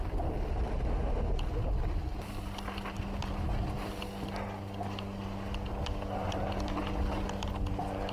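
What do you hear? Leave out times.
Wind buffeting the camera microphone and the clicking rattle of a mountain bike rolling over a rocky dirt trail.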